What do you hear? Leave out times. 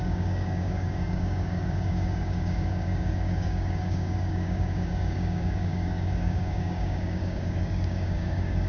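Steady low mechanical rumble with a few faint clicks.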